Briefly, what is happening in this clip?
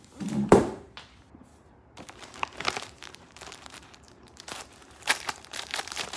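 Clear plastic packaging crinkling and rustling in irregular bursts as wrapped gift items are handled and unwrapped.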